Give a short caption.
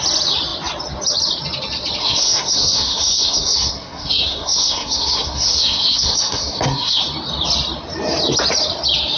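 Small birds chirping continuously, many rapid, overlapping high chirps.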